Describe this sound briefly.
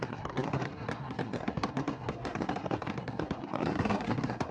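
Fireworks display.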